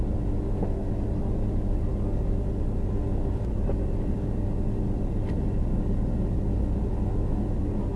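Steady low machine-like hum, with a few faint clicks.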